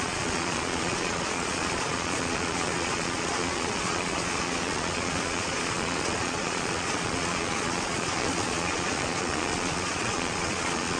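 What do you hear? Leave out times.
Steady rain falling onto wet ground and puddles, a constant even rush of water.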